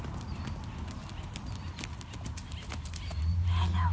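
Quick, irregular hoofbeats of a young Highland calf running over dirt and grass toward the microphone, over a low rumble that grows louder near the end.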